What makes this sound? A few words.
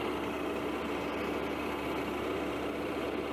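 excavator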